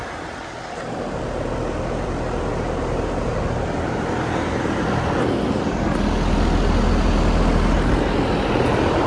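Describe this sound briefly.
Residential central air-conditioner condensing units running: a steady low compressor hum under the rush of the condenser fan.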